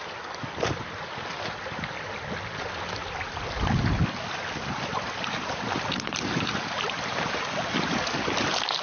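Shallow stream rushing over a pebble bed: a steady hiss of flowing water with a few brighter splashes in the second half. Wind buffets the microphone briefly about four seconds in.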